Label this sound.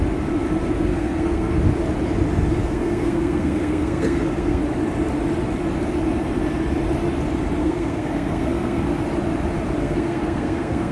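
ambient hum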